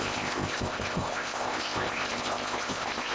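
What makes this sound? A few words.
tap water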